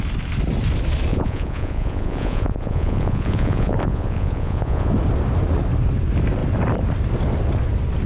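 Wind buffeting a helmet-mounted microphone as a mountain bike rolls fast down a dirt singletrack, with a steady rumble from the tyres on the dirt and scattered clacks and rattles from the bike over bumps. The noise jumps up sharply right at the start as the bike picks up speed.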